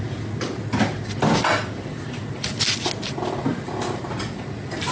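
Light kitchen clatter from a silicone basting brush and metal baking tray as baked pastries are brushed with olive oil: scattered soft clicks and knocks, the loudest two close together about one and a half seconds in.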